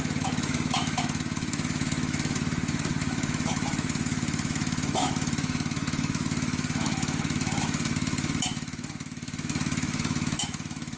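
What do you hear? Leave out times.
Small gasoline engine of a Woodland Mills HM122 portable bandsaw mill running steadily, with a few sharp clicks and knocks.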